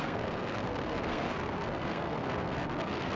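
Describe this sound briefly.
Loud, steady wind buffeting on an action camera's microphone from a fast mountain-bike descent.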